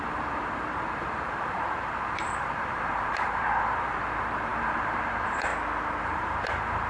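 Distant hovering police helicopter heard as a faint steady hum under outdoor background noise. Four sharp clicks come between about two and seven seconds in.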